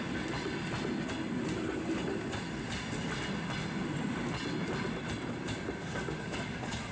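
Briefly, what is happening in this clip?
Passenger coaches of a departing train rolling past at low speed, their wheels clicking over rail joints.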